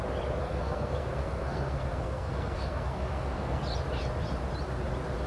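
Steady low drone of a distant diesel locomotive engine, with small birds chirping now and then.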